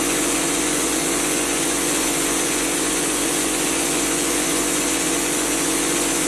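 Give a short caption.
Drywall texture spray rig running steadily, with the spray gun hissing as it sprays mud onto the wall for an orange peel finish.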